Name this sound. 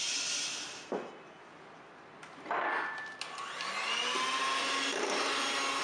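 kitchen appliance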